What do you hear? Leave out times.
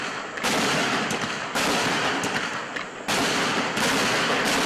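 A 21-shot, 500-gram consumer fireworks cake firing its shots in quick succession.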